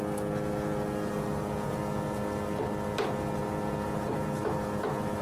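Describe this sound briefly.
Cleaver chopping jerk chicken on a wooden chopping block.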